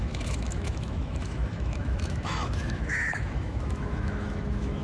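Crows cawing: two short calls about halfway through, over a steady low rumble.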